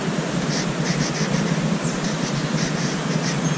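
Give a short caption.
Conté-style pastel crayon scratching across sketchbook paper in quick, repeated short strokes, over a low steady hum.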